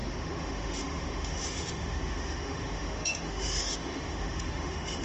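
Hand peeler scraping the green skin off watermelon rind: a handful of short, quiet rasping strokes, with a light click about three seconds in.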